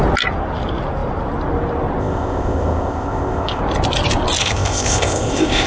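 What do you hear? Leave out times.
Scattered clicks and scrapes of a climber handling gear and moving on rock.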